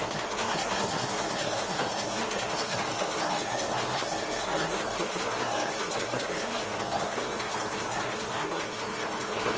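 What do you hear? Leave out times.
Nagema candy cut-and-wrap machine running: a rapid, even mechanical clatter from its cutting and wrapping mechanism, steady throughout.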